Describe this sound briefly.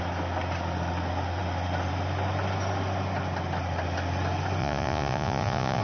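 Caterpillar D6R XL bulldozer's diesel engine running steadily under load while clearing brush.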